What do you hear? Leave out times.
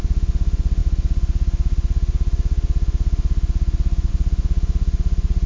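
Steady low electrical hum with a fast, even flutter, picked up on the audio line of a VHS tape transfer during a blank, signal-less stretch of tape.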